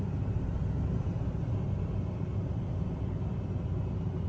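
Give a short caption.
In-cab sound of a Toyota ToyoAce diesel truck driving on the road: its diesel engine drones with tyre and road noise.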